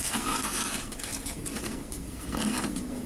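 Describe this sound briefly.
Waxed macramé thread being pulled and tightened into knots by hand: faint, short scratchy rustles of cord sliding and fingers brushing the board.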